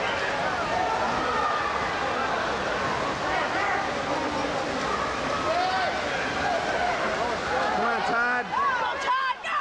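Spectators cheering and shouting for swimmers in a freestyle race, many voices at once. From about eight seconds in, a few single voices yell louder and higher above the crowd.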